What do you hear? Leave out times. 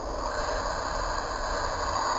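Water rushing and spraying past a kite hydrofoil board, with wind buffeting the action-camera microphone.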